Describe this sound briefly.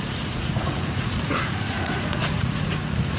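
Whole chicken roasting on a wire grill over charcoal: scattered sharp pops and crackles from the coals and dripping fat, over a steady low background.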